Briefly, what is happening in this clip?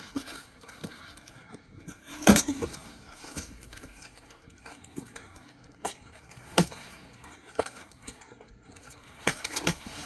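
Sword blows striking shields and plate armour in an armoured sparring bout, heard as sharp knocks and clanks.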